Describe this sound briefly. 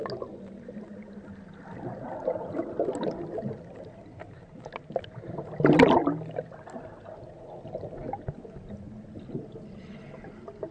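Muffled churning and bubbling of water in a fish trap's live well, heard through an underwater camera. It swells and fades unevenly.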